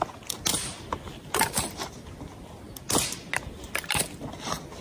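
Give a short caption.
Dry sticks and branches being handled and piled for firewood.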